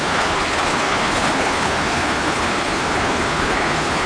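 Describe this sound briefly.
Surf: small waves breaking and washing up the shore in a steady, even hiss.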